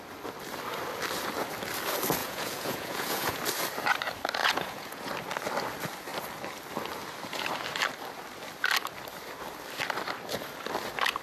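Footsteps through dry grass and brush, a steady rustling broken by a few irregular sharper crunches.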